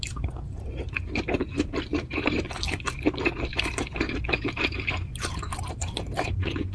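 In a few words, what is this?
chewing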